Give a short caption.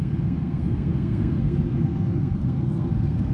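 Steady rumble of a jet airliner's engines and airflow heard inside the passenger cabin during the climb after takeoff.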